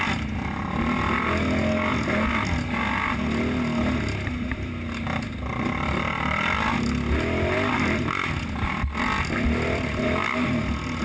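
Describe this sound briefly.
Can-Am Outlander utility ATV's engine revving up and down as it is ridden hard along a rough dirt trail. Sharp knocks and clatter from the machine come over bumps now and then.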